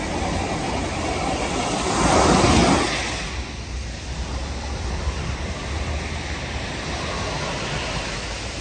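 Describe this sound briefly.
Small surf waves breaking and washing up a sandy beach.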